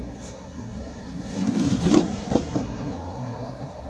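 Rustling and bumping from a phone being handled and moved close to hair and clothing, loudest about two seconds in, followed by a few short low knocks.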